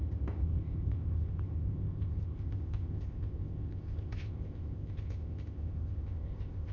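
A steady low hum at an even level, with faint scattered ticks over it, fitting puppies' claws on a wooden floor.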